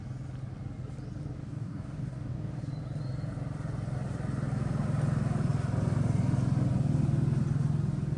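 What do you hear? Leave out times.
A motor vehicle engine running steadily as it passes.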